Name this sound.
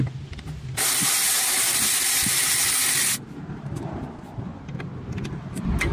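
ratchet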